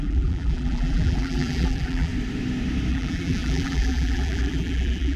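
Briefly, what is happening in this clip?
Diesel train running close by.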